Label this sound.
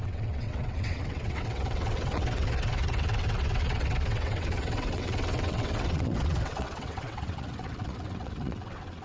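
diesel engine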